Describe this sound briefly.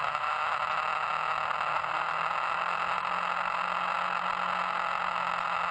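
Motorcycle engine running at speed, heard from on board the bike under heavy wind noise on the camera microphone. The engine note dips and rises again a couple of times as the throttle is eased and reopened through the corners.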